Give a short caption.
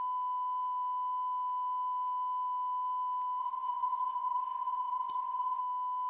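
Steady, unbroken test-card line-up tone, one high beep held at a constant pitch and level.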